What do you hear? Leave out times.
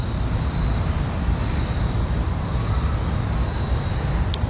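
Forest ambience: a thin steady insect trill with short high chirps repeating over it, on top of a low steady rumble.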